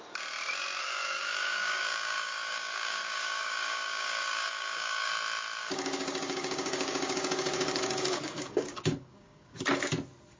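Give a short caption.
Industrial single-needle lockstitch sewing machine stitching a fabric ruffle.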